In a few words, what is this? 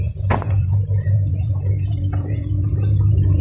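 footsteps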